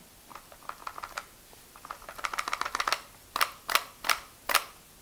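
Glock 48 pistol clacking inside a Kydex holster as the holster is shaken in a retention shake test: a quick run of light rattling clicks, then about five sharp separate clacks in the second half, the gun still held by the holster's own retention with no retention screw fitted.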